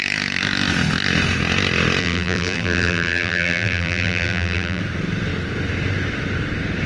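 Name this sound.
ATV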